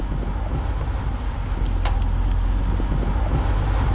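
A car driving steadily on a highway, heard from its open tailgate: a low rumble of road and wind noise. There is a single faint click about two seconds in.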